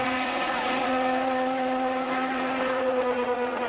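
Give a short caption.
Racing car engine at high revs, approaching.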